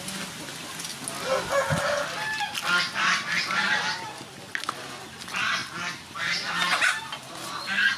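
Domestic fowl calling over and over in short calls, starting about a second in, with a few sharp clicks among them.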